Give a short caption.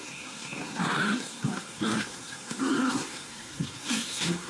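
Two small Bolonka Zwetna dogs growling at each other in a play-fight.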